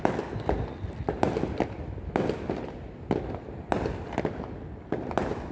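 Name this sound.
fireworks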